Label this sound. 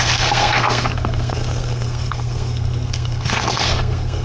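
powder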